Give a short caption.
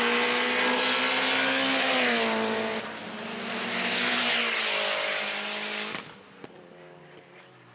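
Cars being driven hard around a race circuit, engines revving up and easing off in pitch as they pass, with loud tyre squeal in two long stretches.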